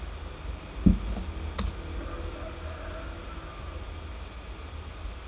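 A few keystrokes on a computer keyboard over a steady low hum: a low thump about a second in, the loudest sound, and a sharp click shortly after.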